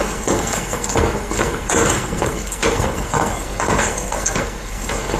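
Wooden spoon stirring sauce-coated chicken pieces in a stainless steel bowl, with irregular knocks and scrapes against the metal about every half second to second. The sharpest knock comes about one and a half seconds in.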